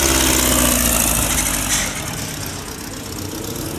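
Off-road race buggy engine running, loudest for the first couple of seconds and then fading.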